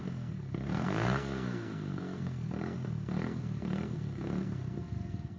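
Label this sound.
motorcycle engine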